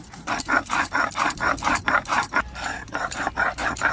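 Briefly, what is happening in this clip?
Stone pestle rubbed back and forth on a stone grinding slab (sil-nora), grinding cumin and coriander into a wet paste.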